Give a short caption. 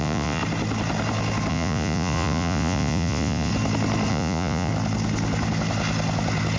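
Bell UH-1 Huey helicopter taking off and flying away.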